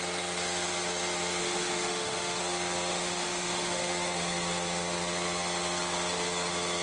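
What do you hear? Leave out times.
O.S. 52 FS four-stroke model engine, converted to spark-plug ignition and running on E20 fuel with palm cooking oil, running steadily at high speed as it powers a Raptor 39 model helicopter in a hover. Its pitch holds nearly constant throughout.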